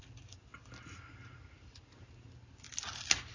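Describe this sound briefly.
Cover film on a glue-coated diamond-painting canvas being peeled slowly back, the film parting from the adhesive with a faint tearing crackle in several spells, with a few sharp clicks from handling.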